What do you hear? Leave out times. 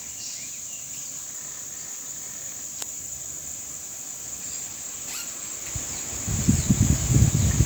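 Insects buzzing steadily in a high, even drone over a faint outdoor background.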